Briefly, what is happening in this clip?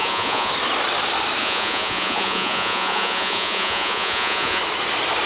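Several radio-controlled racing trucks running laps on a dirt oval, their motors whining steadily, the pitch rising and falling as they accelerate and pass.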